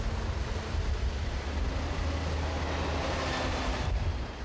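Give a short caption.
Van engine running close by amid road traffic, with a low rumble underneath.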